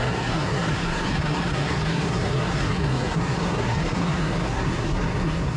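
A steady machine hum: a low drone with faint steady tones above it, unchanging throughout.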